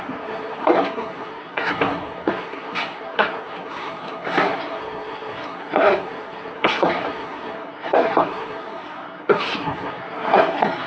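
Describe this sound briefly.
A utensil knocking and scraping against a cooking pot as chicken keema filling is stirred.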